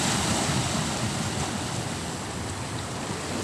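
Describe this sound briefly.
Sea surf washing over coastal rocks.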